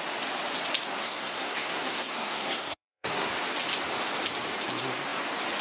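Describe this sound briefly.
Heavy rain falling steadily, a dense hiss with many separate raindrop ticks.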